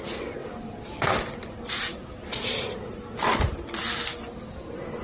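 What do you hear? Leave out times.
Vegetables being handled in a plastic mesh basket: rustling and scraping in short spells.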